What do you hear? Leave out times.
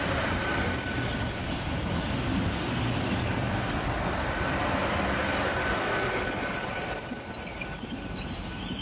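Great Western Railway Hitachi Intercity Express Train running along the platform, a steady rumble of running gear with high wheel squeal coming and going.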